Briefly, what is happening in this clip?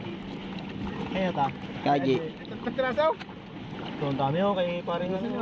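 Several people talking casually in the background throughout, over a steady low hum.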